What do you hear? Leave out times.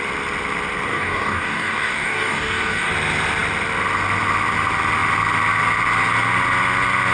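Motor of a low-flying aircraft running steadily, its pitch dipping and rising a few times, with wind hiss on top.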